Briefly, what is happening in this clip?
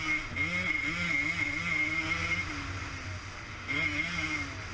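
Dirt bike engine racing across desert sand, its revs surging up and down in quick pulls as the throttle is worked.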